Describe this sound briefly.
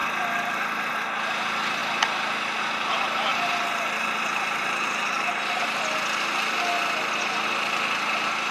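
Steady open-air ambience with a low hum, broken by a few sharp knocks of baseball practice.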